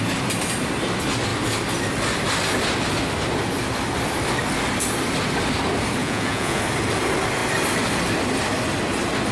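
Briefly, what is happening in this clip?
Double-stack intermodal train's well cars rolling past: a steady rumble of steel wheels on rail, with many wheel clicks.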